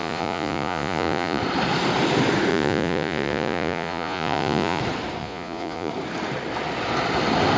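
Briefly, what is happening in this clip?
Small sea waves breaking and washing in at the shoreline.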